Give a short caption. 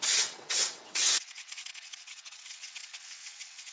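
Four short hisses from an aerosol can of spray adhesive.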